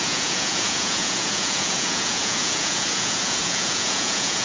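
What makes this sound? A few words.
waterfall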